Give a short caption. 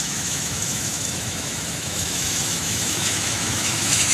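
A flatbed truck passing close on a wet road.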